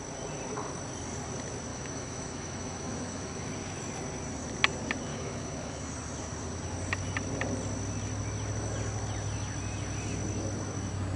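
An insect trilling steadily at a single high pitch, stopping shortly before the end. Beneath it is a low rumble that grows louder about six and a half seconds in, with a few faint sharp ticks.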